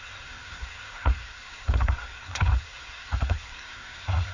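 Paddling a canoe: about five irregular knocks and splashes from the paddle working the water and touching the hull.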